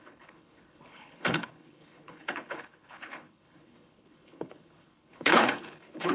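A door opened and shut: a knock about one and a half seconds in, a few light clicks and steps, then the loudest thump near the end as it closes, followed by a smaller knock.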